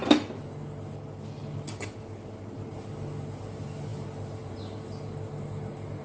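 Glass lid set down on a frying pan with a sharp clink about a third of a second in, then a lighter click about two seconds in, over a steady low hum.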